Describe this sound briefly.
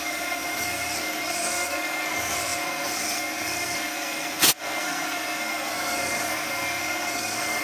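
Benchtop milling machine running steadily with a whine.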